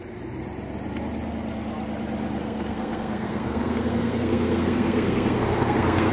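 SUV engine running as it backs a boat trailer down a ramp into the water, its steady hum growing louder throughout.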